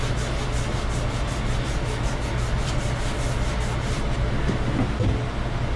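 A paper towel is rubbed back and forth under the fingertips over a painted, stenciled wooden chair seat, distressing the fresh paint. The rubbing strokes are faint and quick and stop about three and a half seconds in. A brief click follows about four and a half seconds in.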